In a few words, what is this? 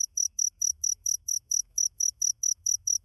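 cricket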